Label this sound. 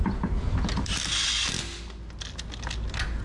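impact wrench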